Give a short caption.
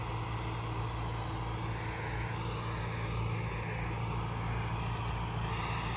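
Tractor engine working steadily under load while pulling a 9-foot PDC super seeder through tilled soil, a constant drone that grows slowly louder as the tractor comes closer.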